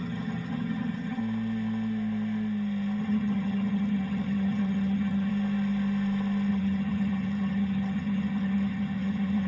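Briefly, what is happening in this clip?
ATV engine running steadily under way, loud and close.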